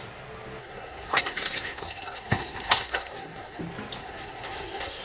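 Water running and splashing, with scattered clicks and knocks of kitchen things being handled.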